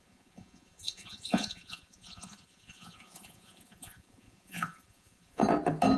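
Coffee poured from a metal insulated flask into a ceramic mug, with uneven splashing and trickling. Near the end come a few loud knocks as the flask is handled.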